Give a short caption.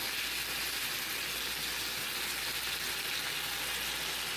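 Sliced bitter melon, onions and tomatoes frying in oil in a pan: a steady sizzling hiss, stirred now and then with a wooden spatula.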